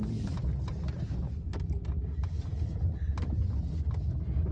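Steady low engine and road rumble inside a moving car's cabin, with scattered light rattles and knocks.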